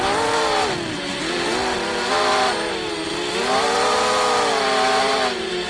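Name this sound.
racing drone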